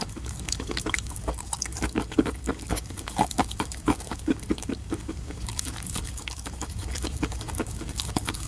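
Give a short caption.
Close-up crunching and chewing of chalk: a rapid, irregular run of crisp crunches as the chalk is bitten and ground between the teeth.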